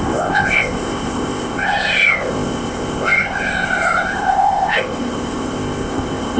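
A kitten meowing four times, each call rising and then falling in pitch.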